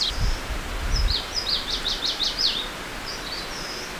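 A bird singing in the trees: a quick run of high, sharply falling notes about a second in, then a short phrase near the end, over steady outdoor hiss. A low rumble, like wind on the microphone, sits under the first second or so.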